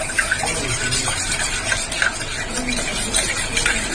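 A spoon beating raw eggs in a stainless-steel pot, clinking and scraping against the metal in repeated irregular strokes as the eggs are whipped to a froth.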